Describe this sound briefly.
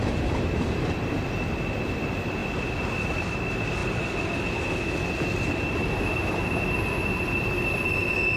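Freight train cars rolling past with a steady rumble of wheels on rail.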